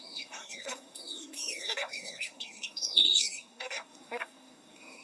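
Marker squeaking against a plastic tabletop as a child draws letters: a run of short, high squeaks sliding up and down in pitch, thinning out near the end.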